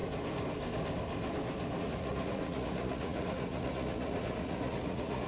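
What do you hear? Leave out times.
Metre-gauge steam locomotive 99 6101 running with its train: a steady, loud rumble of the moving train.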